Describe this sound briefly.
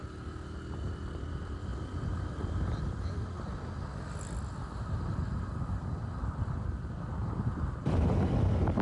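Motorcycle engine running while riding along a street.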